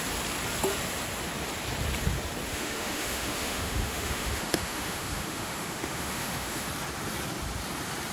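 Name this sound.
waterfall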